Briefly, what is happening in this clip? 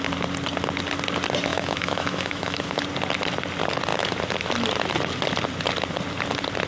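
Rain falling: dense, irregular patter of drops ticking on a nearby surface, with a faint steady low hum underneath.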